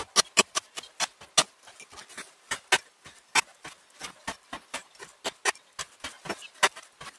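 Toporsib Plotnik No.2 carpenter's axe chopping a 10 mm hemp rope into short pieces on a wooden board. A quick, uneven run of sharp knocks, about three a second, some much louder than others, each one a blade cutting through the rope into the wood.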